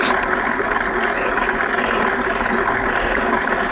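Mountain bike on a dirt trail: steady rolling and rushing noise with scattered small clicks and rattles.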